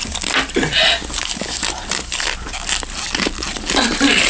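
People chewing hard taco shells filled with cornstarch packing peanuts: faint, scattered crunches.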